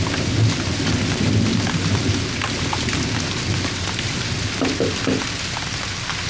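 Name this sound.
rain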